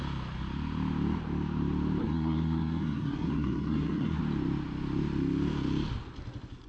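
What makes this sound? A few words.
vehicle engine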